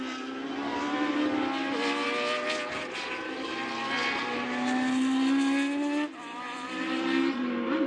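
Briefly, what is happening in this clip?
Historic 1966–1985 Formula One cars at racing speed, their engines revving up through the gears with quick upshifts, several cars in turn.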